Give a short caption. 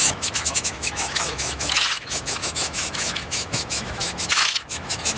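Aerosol spray paint can hissing in repeated short bursts as a coat of paint is sprayed on.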